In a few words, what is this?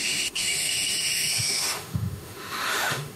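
hiss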